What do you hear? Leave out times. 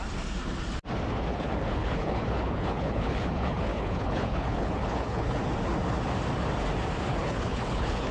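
Running noise of a moving passenger train heard from inside the coach: a steady, loud rumble and rattle of the carriage on the rails.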